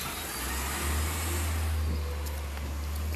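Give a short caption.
Autocar ACX garbage truck with a Heil Rapid Rail automated side-loader arm: engine running with a steady low drone as the hydraulic arm grabs, lifts and tips wheeled carts, with repeated clanks and knocks of the carts and arm.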